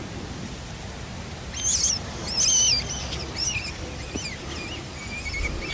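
Rabbit squealing in distress as a lurcher catches it: a run of high, wavering cries about one and a half seconds in, and more near the end. A sharp click comes just at the start.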